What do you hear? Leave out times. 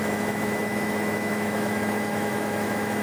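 Helicopter's engine and rotor running steadily in flight, heard from on board: a constant loud drone with several steady humming tones.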